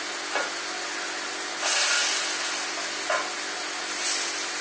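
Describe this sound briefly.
Plastic spatulas scraping and knocking on a griddle pan as a lentil burger is turned over.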